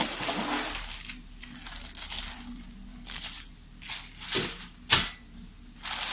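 Thin plastic takeout bag crinkling and rustling in repeated bursts as hands pull it open around a cardboard food box, with a sharp click about five seconds in.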